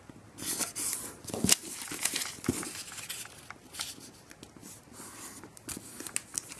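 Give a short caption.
A square sheet of origami paper rustling and crackling in the hands as its corners are folded in to the centre and the creases pressed flat, with many short, crisp crinkles at irregular intervals.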